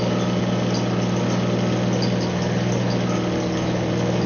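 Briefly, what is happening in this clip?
Aquarium pump running: a steady low hum with water trickling and bubbling faintly over it.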